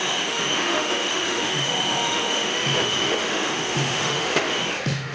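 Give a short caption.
Cordless stick vacuum cleaner switching on and running with a steady high-pitched whine.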